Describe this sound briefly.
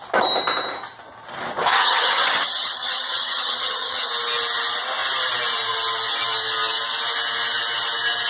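Electric angle grinder with an abrasive disc grinding the welded steel body of a gas forge, cleaning up the welds.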